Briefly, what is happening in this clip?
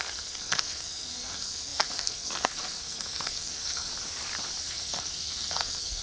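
Footsteps crunching on a dirt path, a few scattered steps, over a steady high-pitched insect chorus.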